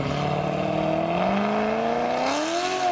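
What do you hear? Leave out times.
A C6 Corvette's V8 revving as it pulls out and accelerates away. Its pitch climbs.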